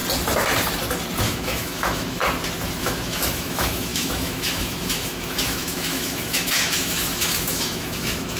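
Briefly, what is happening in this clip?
Ground beef and onions sizzling softly in a cast-iron skillet as a wooden spatula stirs and scrapes them, with occasional sharp knocks of the spatula against the pan. A steady low hum runs underneath.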